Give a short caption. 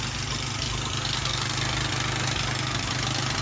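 A boat's engine running steadily: an even low hum under a constant hiss.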